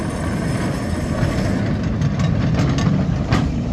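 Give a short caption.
Vintage single-deck electric tram No. 765 running along its track and passing close by: a steady rumble of steel wheels on the rails and the running gear, growing a little louder as it comes alongside.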